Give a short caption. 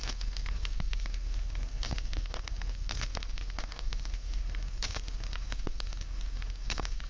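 Continuous, irregular crackling and popping over a steady low hum.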